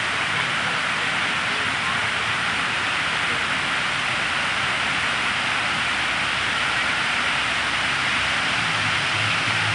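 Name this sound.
fountain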